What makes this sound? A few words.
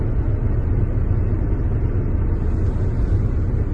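vehicle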